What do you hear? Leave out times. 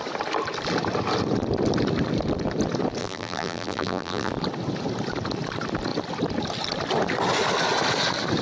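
Water sloshing and splashing around an elephant wading through swampy water.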